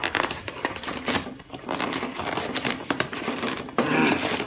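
Hands working at a cardboard shipping box: rapid, irregular scratching and tapping on the cardboard, with a louder scraping rustle starting about four seconds in.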